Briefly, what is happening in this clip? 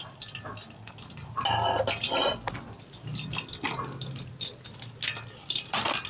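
Scattered light clinks and taps of metal and plastic kitchenware being handled, over a low steady hum.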